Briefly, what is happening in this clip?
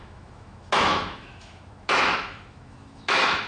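Hammer blows on a wooden brace board up at the rafters.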